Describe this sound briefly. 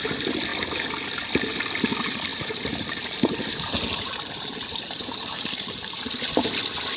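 Water pouring steadily from an open chute into a barrel already full of water, splashing around a wire-mesh strainer basket at the intake of a gravity-fed water pipe.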